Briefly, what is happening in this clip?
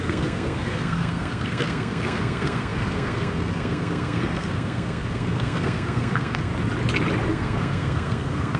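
Low steady hum of the gas-turbine helicopter destroyer Kaga's engines carried across open water, swelling a little at times. Under it runs a continuous hiss of wind and small waves.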